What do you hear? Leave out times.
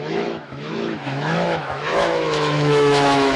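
Extra 330 aerobatic plane's piston engine and propeller in flight overhead.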